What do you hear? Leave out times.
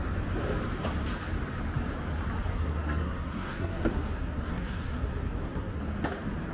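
City street traffic noise: motor vehicles running and passing, a steady low rumble with a few sharp clicks scattered through it.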